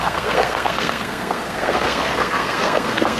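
A Newfoundland dog wading through shallow lake water, with a steady run of small splashes.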